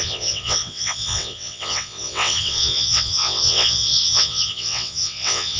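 Insects chirping in a steady, high, rapidly pulsing trill, with soft irregular knocks throughout.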